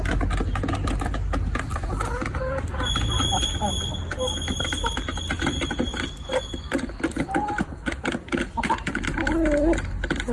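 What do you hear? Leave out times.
Backyard chickens pecking at feed, a dense patter of rapid beak clicks against the ground and feeder, mixed with short clucking calls from the flock.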